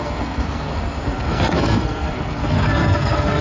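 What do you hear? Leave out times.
Mack LR garbage truck with a McNeilus ZR automated side-loader running at the curb while its arm grabs, lifts and empties wheeled carts. Several loud bangs and clatter over the engine's steady rumble.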